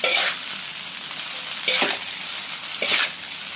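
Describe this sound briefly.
Rice vermicelli stir-frying in oil in a metal wok: a steady sizzle.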